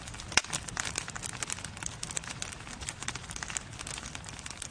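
Wood fire burning, crackling with dense, irregular snaps and pops, one louder pop about half a second in.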